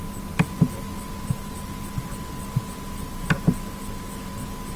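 Steady electrical hum from the recording setup, with a few computer mouse clicks, the clearest about half a second in and three and a half seconds in, each followed by a softer one.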